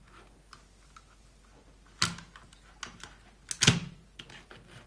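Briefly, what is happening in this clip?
Scattered light clicks, taps and rustles of hands handling cables and a 3D-printed plastic case on a workbench.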